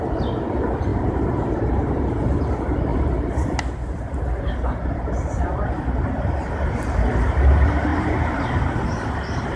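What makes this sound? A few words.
traffic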